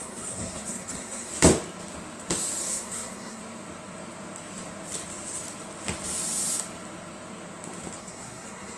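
Woven seagrass storage basket and its lid being handled: a sharp knock about one and a half seconds in, a softer knock with a short rustle soon after, and another knock followed by a brief rustle about six seconds in.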